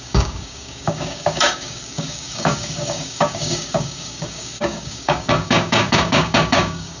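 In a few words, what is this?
frying pan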